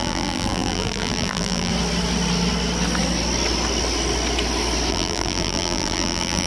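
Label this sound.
insect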